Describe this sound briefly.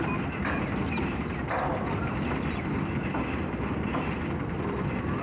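Steady low rumble of an idling diesel truck engine.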